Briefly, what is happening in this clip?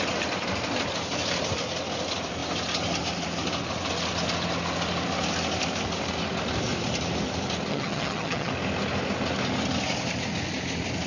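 Mahindra tractor's diesel engine running steadily while the front-mounted reaper binder cuts and binds wheat, its cutter and binding mechanism adding a dense, fast clatter.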